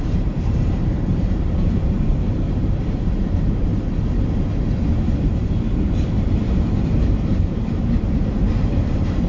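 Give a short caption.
Freight cars of a manifest train rolling past: a steady, loud rumble of steel wheels on rail.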